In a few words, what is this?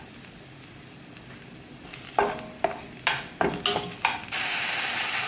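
chopping and frying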